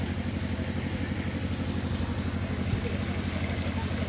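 A combustion engine running steadily at a constant speed, with a rapid, even low throb.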